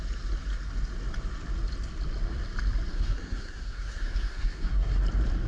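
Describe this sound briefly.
Water splashing and lapping around a moving sea kayak's hull, with a steady low rumble of wind buffeting the deck-mounted camera's microphone and many small sharp splashes throughout.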